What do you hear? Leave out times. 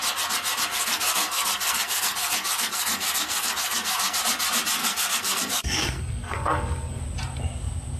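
Hand sanding body filler on a steel dash panel with a foam sanding sponge.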